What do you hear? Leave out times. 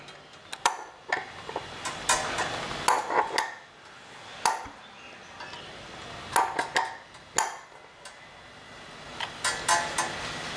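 Irregular metallic clicks, clinks and light knocks as copper tubing and fittings are handled and worked into the steel flange of an electric water heater.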